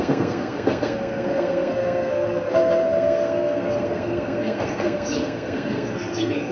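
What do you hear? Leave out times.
Electric commuter train running on its line, with wheels clacking over the rail joints.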